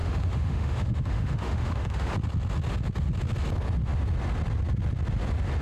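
Loud, steady rush of wind over the microphone from a moving car, over the car's road noise, with a heavy low rumble.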